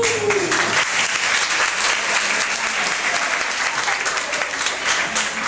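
Audience applauding, starting suddenly right after a thank-you speech, with a short voice call rising and falling over it at the start.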